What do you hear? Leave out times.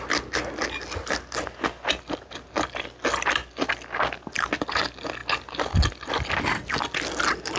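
Close-miked eating sounds: spicy jjolmyeon noodles and kimbap being chewed, a dense, irregular run of wet clicks and smacks, with a few dull low knocks.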